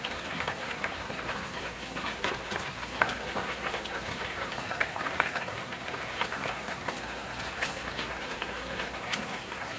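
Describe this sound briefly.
Two large stockpots of thick pork back-bone soup boiling on a gas stove: a steady dense crackle of bubbles breaking.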